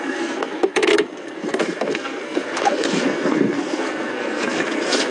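Safari game-drive vehicle's engine running, heard as a steady rough rumble, with scattered clicks and knocks and a short loud burst of noise about a second in.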